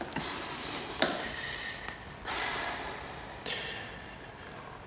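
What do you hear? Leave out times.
Several soft breaths and sighs, with sniffs, from two people close together.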